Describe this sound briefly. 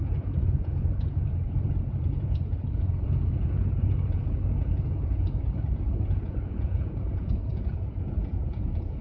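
GAZelle van driving at town speed, heard from inside the cab: a steady low engine drone with road and tyre noise.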